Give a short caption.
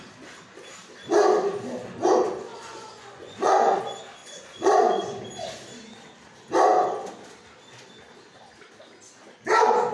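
A dog barking in a shelter kennel.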